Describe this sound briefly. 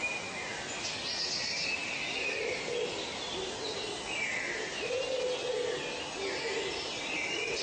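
Nature ambience of birds calling.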